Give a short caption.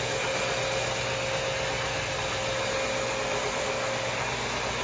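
Counter-rotating brush (CRB) floor machine running steadily, its brushes scrubbing wet stripping solution across a linoleum floor to lift old wax, with a steady whine over the motor noise.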